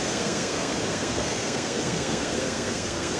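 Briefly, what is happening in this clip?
Water rushing and churning into a canal lock chamber through the upper gate's sluices as the lock fills and lifts the boats.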